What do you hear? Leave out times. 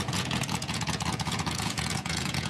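Drag car engine revving hard. Its pitch rises and falls several times.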